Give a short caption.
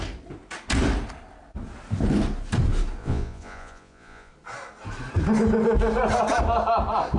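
Thumps, knocks and bangs of a physical struggle in a house.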